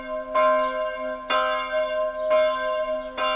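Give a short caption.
Church bells ringing continuously, struck in a rapid, even succession, each strike's ringing running on into the next so that a steady hum lies under the strokes.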